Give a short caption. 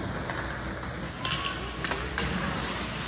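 Game ambience from the stands of a youth team game: steady background chatter and play noise.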